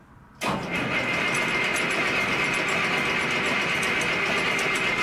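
Six-cylinder diesel tractor engine starting up about half a second in, then running steadily.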